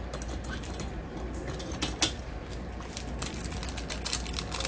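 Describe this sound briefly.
Small gift packaging being handled and opened by hand.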